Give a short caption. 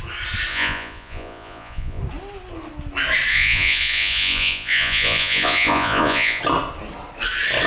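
Newborn piglet squealing while held and restrained.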